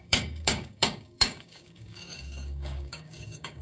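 A hammer striking a steel chisel, which cuts a groove along a mortar joint in a brick wall for concealed wiring: five sharp clinking blows, about three a second, then a pause of about two seconds before the next blow near the end.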